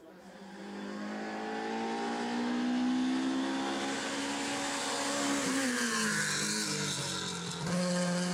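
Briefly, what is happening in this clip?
Hillclimb competition car engines at full throttle, the pitch rising and falling again and again as the drivers change gear and lift for corners.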